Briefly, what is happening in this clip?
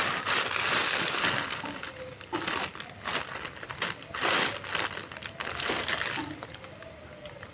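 Thin clear plastic bag crinkling and rustling in irregular, faint bursts as a kitten plays inside it, pushing its head in and pawing at the plastic, with a few sharper crackles later on.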